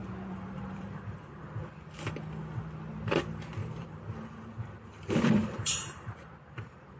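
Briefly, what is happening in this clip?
Shovel digging and scraping in soil.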